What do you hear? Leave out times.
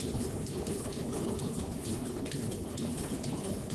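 Metal planer running under power, its table traversing the bed. A steady mechanical running sound carries a fast, irregular metallic ticking and clatter.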